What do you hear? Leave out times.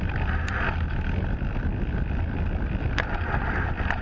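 Mountain bike rolling fast down a dirt forest trail: steady wind rush on the camera's microphone over the rumble of the tyres on the ground, with a few sharp knocks from the bike over bumps.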